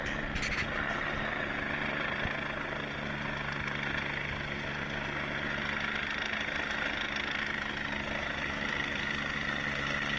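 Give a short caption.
Helicopter coming in to land, its steady rotor and engine sound growing gradually louder as it nears and descends.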